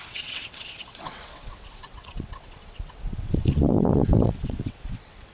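Pine branches and dry twigs of a hanging basket rustling as it is hung on a post, followed about three seconds in by a loud, low, uneven rumble of wind buffeting the microphone.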